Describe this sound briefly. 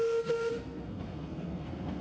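1907 Fowler 0-6-2T narrow-gauge steam locomotive working a passenger train.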